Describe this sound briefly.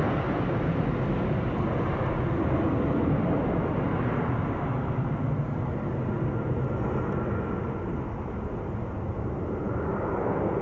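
Airbus A320-232's IAE V2500 jet engines at takeoff power: loud engine noise with a high whine that drops a little in pitch as the aircraft passes.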